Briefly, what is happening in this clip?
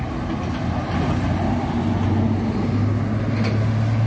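Heavy diesel trucks and other traffic passing on an expressway: engine drone and tyre noise.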